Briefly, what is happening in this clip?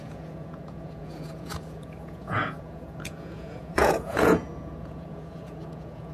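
Hands opening a small cardboard box with a knife: scattered light clicks, taps and rubbing.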